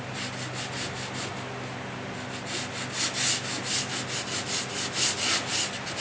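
Watercolour brush strokes on paper: quick short brushing strokes, faint at first and louder and more frequent from about halfway, about three to four a second, as ripple reflections are painted in.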